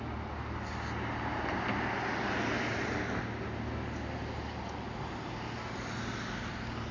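Road traffic: a vehicle passes, swelling to its loudest about one and a half to three and a half seconds in and then fading, over a steady low rumble of traffic.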